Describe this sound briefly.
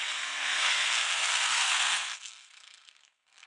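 Mud truck run hard through a dirt pit: a loud rushing noise of the engine and spinning tyres throwing dirt, with a faint engine tone underneath.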